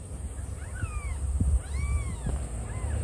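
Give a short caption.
A cat mewing.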